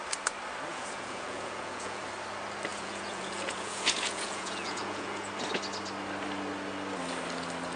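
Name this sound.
machine hum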